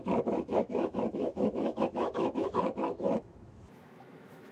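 A bar of Sticky Bumps top-coat surf wax rubbed quickly back and forth on a surfboard deck, about five strokes a second, stopping about three and a half seconds in.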